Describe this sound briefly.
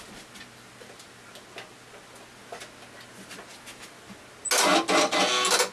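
Brother PR620 embroidery machine powering up.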